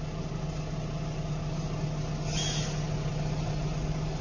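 Heavy diesel engine running steadily as the stuck grain semi tries to rock free in the snow, with a short hiss of air about two and a half seconds in.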